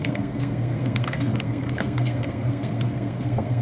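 Irregular light clicks and rustles of a paper store receipt being handled and looked through, over a steady low hum.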